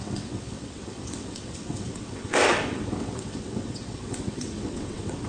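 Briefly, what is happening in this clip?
Wood fire of split logs burning in a fireplace.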